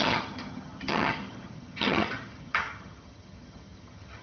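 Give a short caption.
Small wooden toy blocks knocking and clattering as they are picked up and dropped into a toy canister.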